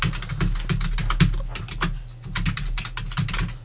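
Typing on a computer keyboard: a quick, uneven run of keystrokes that stops shortly before the end.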